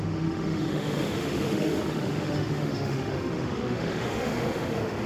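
Steady mechanical background rumble with a low, even hum, unchanging throughout.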